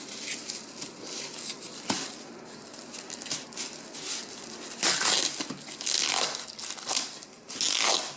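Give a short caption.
Hands unpacking a parcel: plastic wrap crinkling, paper and cardboard rustling and being pulled open.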